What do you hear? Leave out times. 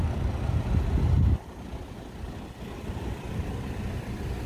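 Street traffic.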